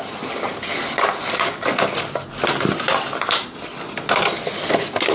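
A sheet of 80 g/m² office paper being opened out and refolded by hand: irregular rustling and crinkling with several sharp crackles as the creases give.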